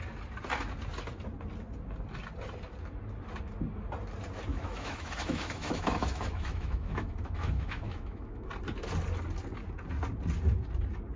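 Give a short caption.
Foil-faced closed-cell foam insulation liner rustling and crinkling as it is pressed and smoothed by hand onto a van's metal side panel.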